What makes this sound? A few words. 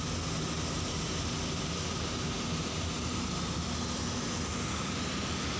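ship engine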